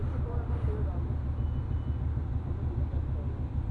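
Steady low rumble of motor vehicles idling and moving around a busy petrol station forecourt, with faint background chatter.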